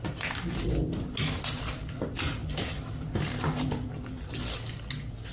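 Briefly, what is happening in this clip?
Clear slime being kneaded and folded by hand, giving irregular sticky clicks and crackles, in denser clusters a few times.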